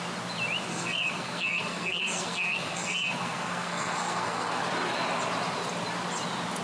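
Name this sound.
cardinal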